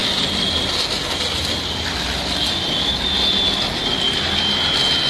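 Battery-powered toy trains running on plastic track: a steady whirring of small electric motors and gears, with a faint high whine in the second half.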